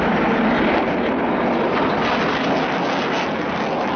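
Twin jet engines of a Boeing 787 Dreamliner flying past: a loud, steady jet noise that grows slightly fainter near the end as the aircraft moves away.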